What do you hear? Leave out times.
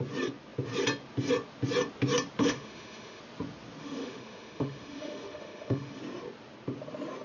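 A flat sharpening stone, held by hand, is rubbed in short rasping strokes along the steel edge of a clamped chef's knife.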